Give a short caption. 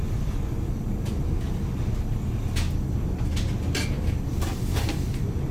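Steady low rumble of a large ferry's engines heard inside the ship, with scattered light clinks and knocks of metal serving tongs against stainless chafing dishes.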